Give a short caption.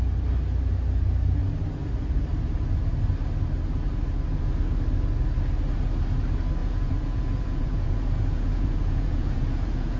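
Motorboat engine running steadily, a low rumble heard from the helm as the boat moves under way.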